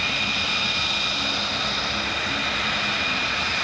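Jet aircraft engines running steadily: a constant high whine over a low rumble.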